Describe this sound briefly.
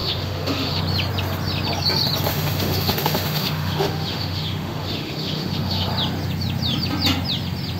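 A brood of chicks peeping rapidly and without pause, many short high calls overlapping, as they call after the mother hen who has gone up to roost in a tree.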